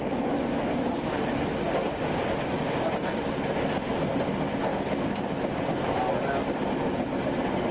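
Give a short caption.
Meitetsu 7000 series Panorama Car electric train running along the track, heard from inside its front observation cabin.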